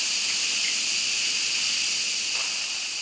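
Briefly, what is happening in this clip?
Instant Pot electric pressure cooker letting steam out through its lid valve.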